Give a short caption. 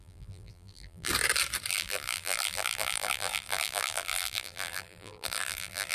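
A blade sawing through a thick foam board, a scratchy tearing rasp of quick back-and-forth strokes in several spells.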